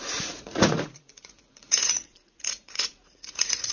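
Small metal nail-drill bits rattling in a clear plastic bit case as it is handled, with a series of separate plastic clicks, clatters and rustles.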